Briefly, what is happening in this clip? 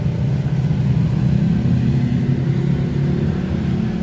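A 1984 Toyota Corolla GL's four-cylinder engine idling steadily, a constant low hum heard from inside the cabin.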